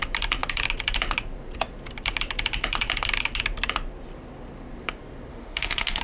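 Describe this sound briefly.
Typing on a KBDfans 60% custom mechanical keyboard with lubed Tecsee Neapolitan Ice Cream tactile switches and pudding keycaps: fast, continuous keystrokes.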